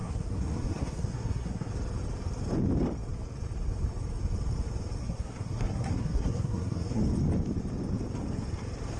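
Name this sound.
motorcycle engine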